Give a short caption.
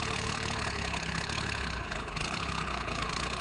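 12-valve Cummins 5.9 L inline-six diesel cold-started.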